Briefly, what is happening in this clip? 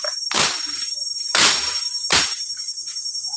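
Machete slashing through forest undergrowth: a dozen or so sharp chops at irregular intervals, with leaves and stems rustling between them, over a steady high drone of insects.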